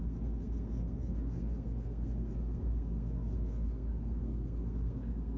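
A colored pencil stroking lightly on paper: soft, irregular scratchy shading strokes, over a low steady hum.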